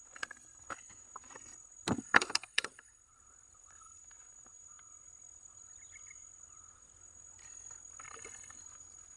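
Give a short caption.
Steady high-pitched chorus of insects in the grass.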